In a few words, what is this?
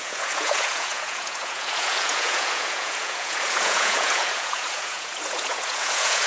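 waves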